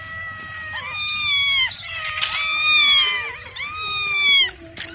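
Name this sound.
cat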